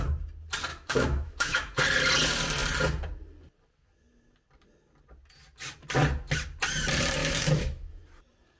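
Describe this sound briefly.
Makita cordless impact driver driving two screws down into a wooden stair tread.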